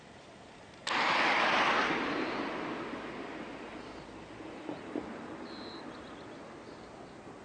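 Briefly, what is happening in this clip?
A passing vehicle.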